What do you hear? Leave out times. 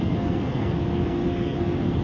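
Steady background noise of a large airport terminal hall, a broad even rumble and hiss with a low steady hum running through it.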